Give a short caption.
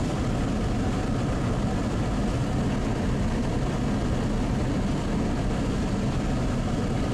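Strong wind blowing across the microphone: a steady, loud rushing noise with no tone or rhythm.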